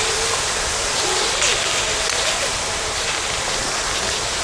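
A steady hiss with one sharp click about two seconds in.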